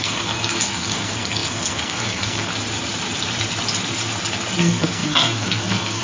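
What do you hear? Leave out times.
Marinated chicken pieces deep-frying in hot oil in an aluminium wok: a steady sizzle full of small crackling spatters.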